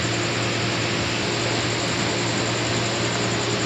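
Steady background hiss with a constant low hum and a faint high whine, unchanging throughout, with no distinct knocks or clatter.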